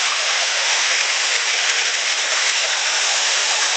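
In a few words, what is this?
stream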